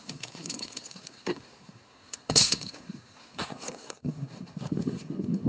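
Handling noise from the old seatbelt anchor being lifted out: scattered clicks and knocks of metal parts, with one loud sharp clack about two and a half seconds in and a stretch of low rubbing and bumping near the end.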